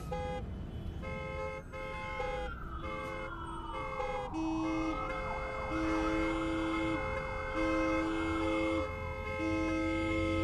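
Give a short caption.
Road-traffic honking: many different vehicle horns blast over and over, overlapping one another above a steady rumble of traffic.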